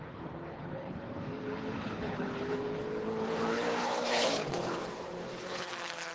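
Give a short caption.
Two V8 touring cars, a Rover SD1 and a Holden VH Commodore, racing past, heard from trackside.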